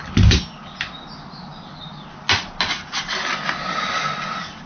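Sharp metallic clacks and clicks from locking pliers and a brass bullet connector being handled on a sheet-metal plate: one louder clack about half a second in, a quick run of four or five lighter clicks about halfway through, and faint handling noise between them.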